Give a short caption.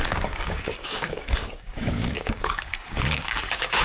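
English bulldog crunching and chewing big leafy green leaves right at a microphone, a dense wet crackle of tearing leaves, with low grunts from the dog between bites.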